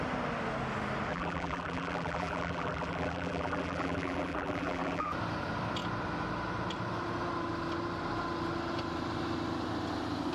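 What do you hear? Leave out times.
Diesel engines of dump trucks and wheel loaders running steadily while moving earth.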